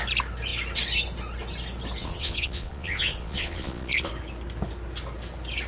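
Budgerigars chirping: short, high chirps at irregular intervals.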